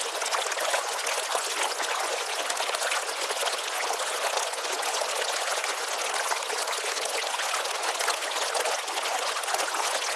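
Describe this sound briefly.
Water flowing in a small pond stream: a steady, even rush of running water that never breaks or changes.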